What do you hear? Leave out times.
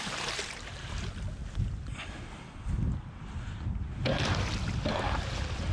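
Electric RC catamaran running on the water on a 12-cell battery setup.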